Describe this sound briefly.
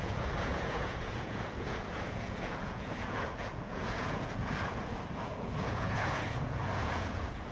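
Kilauea fissure vents erupting, lava fountains spattering: a steady, loud, rushing noise shot through with frequent crackles.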